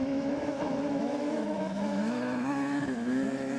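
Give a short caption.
Off-road racing car engines running at high revs, the pitch dipping and climbing with throttle lifts and gear changes; the sound jumps abruptly at several edits.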